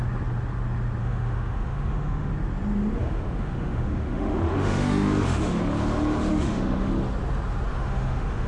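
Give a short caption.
Dodge Charger 392's 6.4-litre HEMI V8 exhaust heard from inside the cabin, droning steadily at cruise.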